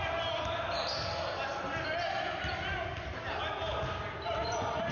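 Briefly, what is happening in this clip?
A basketball bouncing on a hardwood gym court, with repeated sharp knocks and players' indistinct shouts and chatter echoing through a large hall.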